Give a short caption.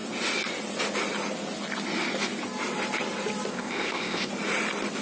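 Footsteps climbing concrete stairs.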